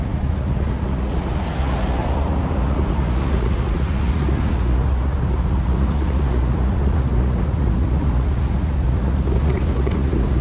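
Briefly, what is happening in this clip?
Wind buffeting the microphone of a camera on a moving vehicle, a heavy steady rumble and hiss mixed with road noise.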